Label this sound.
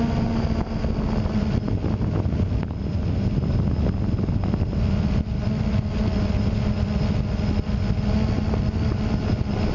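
aircraft motor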